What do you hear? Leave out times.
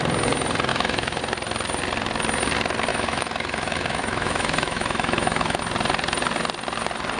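Bell 412 helicopter flying in low on its landing approach: the steady beat of its four-bladed main rotor over the whine of its twin turboshaft engines.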